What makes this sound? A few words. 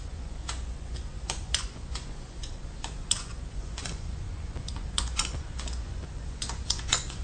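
clicks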